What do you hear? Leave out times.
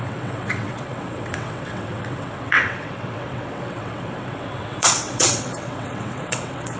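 Eggs knocked against the rim of a stainless steel bowl to crack them open.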